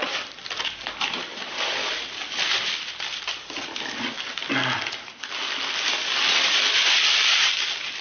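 Packaging rustling and crinkling as a small cardboard box is opened and unpacked by hand, with a few light clicks; it grows loudest near the end.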